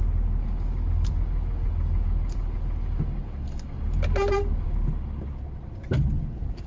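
Low, steady diesel engine drone heard from inside the truck's cab as it is towed up a snowy slope by a tractor. A short, flat, high tone like a horn toot sounds about halfway through, and a sharp knock follows about a second and a half later as the drone fades.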